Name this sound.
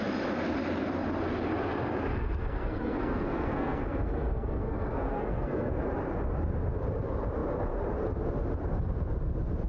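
turboprop airliner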